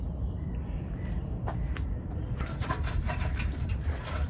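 A cloth rubbing and wiping over a motorcycle's metal engine casings: a few clicks, then a run of short scuffing strokes from about halfway in, over a steady low rumble.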